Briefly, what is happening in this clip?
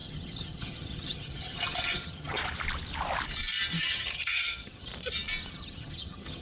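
Shallow water splashing in several short bursts as feet wade through ankle-deep water at the lake's edge, over a steady low outdoor rumble.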